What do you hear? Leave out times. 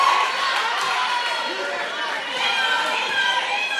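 Basketball bouncing on a hardwood gym floor during play, mixed with players and spectators shouting and calling out, echoing in a large gymnasium.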